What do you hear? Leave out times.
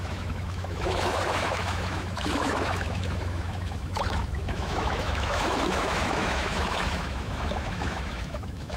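Small waves from a calm, glassy sea lapping onto a sandy beach.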